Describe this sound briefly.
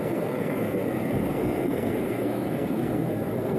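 Small mountain stream rushing over rocks and little cascades: a steady rush of water.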